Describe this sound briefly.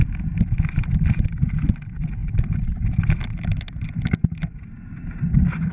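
Mountain bike rolling over a rocky track: a steady rumble from the tyres and rattling and clattering of the bike.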